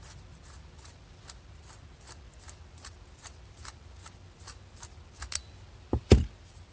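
Flathead screwdriver backing the air screw out of a Mikuni two-stroke carburetor body: faint, even clicks about three a second. About two thirds of the way in come a few louder dull thumps as the carburetor is handled.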